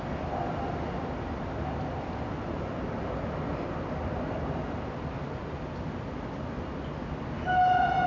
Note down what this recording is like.
Recorded around 8:30AM from a balcony near the Rijswijkseplein, The Hague. At my girlfriend's house you can hear a never ending stream of traffic sounds. There's an elevated train, many cars and motorcycles, trams (with their squeaking wheels) and even a few boats. A very rich mixture, so I tried to record it.